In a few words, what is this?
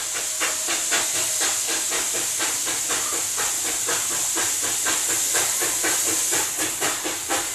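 steam locomotive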